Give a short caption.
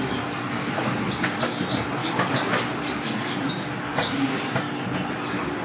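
Popcorn popping in a pan, scattered sharp pops.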